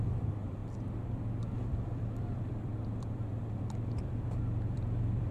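A motor engine running with a steady low hum that sets in just after the start, with faint short high ticks over it.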